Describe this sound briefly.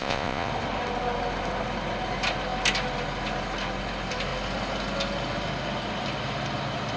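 1947 Dodge WDX Power Wagon's flathead straight-six running steadily at low speed as the truck moves off, the engine note rising briefly. A few short clunks and knocks cut in now and then.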